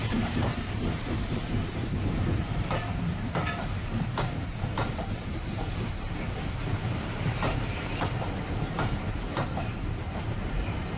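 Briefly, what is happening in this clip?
Passenger coaches of a steam-hauled train rolling past close by, their wheels clicking irregularly over rail joints the whole time.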